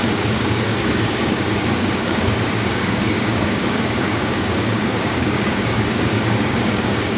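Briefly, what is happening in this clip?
Steady rushing of a waterfall pouring over a stone wall onto rocks, unchanging throughout.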